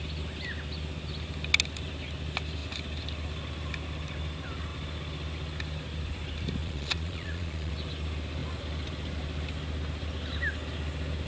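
Distant WDM-3A diesel locomotive, with its 16-cylinder ALCO engine, giving a low, steady drone as it hauls the train away. Faint bird chirps and two sharp clicks sit over it.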